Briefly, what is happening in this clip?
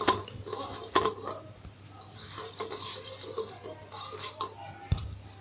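A hand tossing and squeezing soft idli slices coated in dry spice powder in a stainless-steel bowl: faint, irregular squishing and rustling, with a few light clicks.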